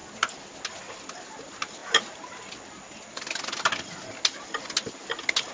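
Roti dough being dusted in dry flour, patted between the hands and rolled out with a wooden rolling pin on a granite counter: scattered light clicks and taps, with a soft rustle about three and a half seconds in.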